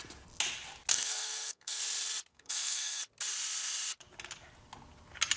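Power ratchet running in four short bursts of about half a second each, spinning out 13 mm bracket bolts on an engine. Light clicks of the socket and bolts being handled come before and after the bursts.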